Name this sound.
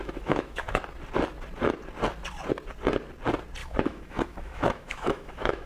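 ice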